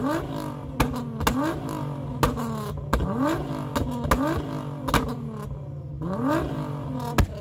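Nissan GT-R R35's twin-turbo V6, tuned and running a straight-through exhaust, blipped over and over from idle: a string of short rising revs, about one a second, each falling away with sharp cracks and pops from the exhaust as it spits flames on the overrun. The loudest crack comes near the end.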